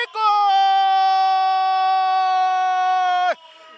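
A male football commentator's long, held shout of "goal!", a single steady high-pitched call lasting about three seconds that drops away at the end, greeting a goal just scored.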